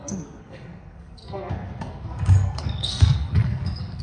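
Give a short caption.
Basketball bouncing on a hard sports-hall floor during a game.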